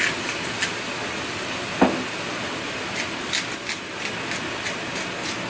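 Spice grinder twisted over a skillet of simmering black beans: a run of quick, light ticks over a steady hiss from the pan, with a single knock about one and a half seconds in.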